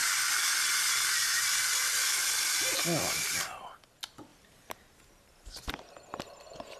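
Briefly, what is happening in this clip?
Lego bricklayer prototype running.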